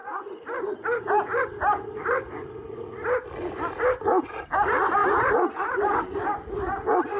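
Several dogs barking and yelping, many short calls overlapping one another in quick succession.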